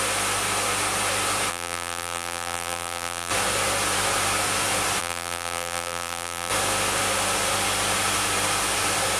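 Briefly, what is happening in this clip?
Belt-driven cutter spindle of a wheel-cutting attachment on a Schaublin 102 lathe running steadily while cutting the teeth of a chronometer wheel.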